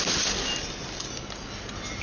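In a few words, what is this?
vegetable peeler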